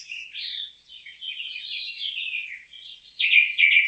Walking through the forest, just in that time, some exciting birds started to have a hot discussion. Bird Singing with hot loud voices during the hot summer day.
ZOOM H4n PRO
Binaural Microphones
Slovenija, 23 June 2018